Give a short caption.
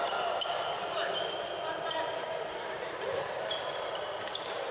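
Badminton rackets striking a shuttlecock in a doubles rally, a run of sharp clicks at irregular intervals, with short shoe squeaks on the court surface, echoing in a large hall.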